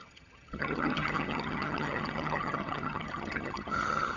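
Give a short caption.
Scuba diver breathing through a regulator: a short hissing inhale with a faint whistle.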